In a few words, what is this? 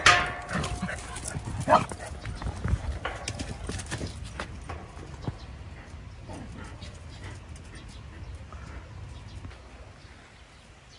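dog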